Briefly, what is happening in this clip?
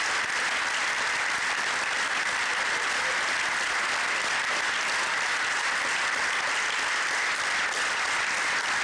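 Audience applauding steadily without a break.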